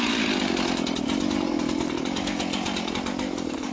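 Stihl two-stroke chainsaw running steadily just after being started, its engine note even with a fast, regular pulse.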